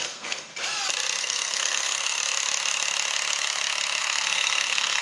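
Cordless JLD impact driver boring a long bit into a wooden plank: a few short trigger blips of the motor, then from about half a second in it runs continuously under load with a dense rapid hammering rattle from its impact mechanism.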